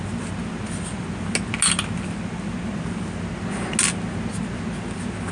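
Two sharp clinks of small metal parts or tools being handled while a cam lock is taken apart, the first about one and a half seconds in and louder, the second a couple of seconds later.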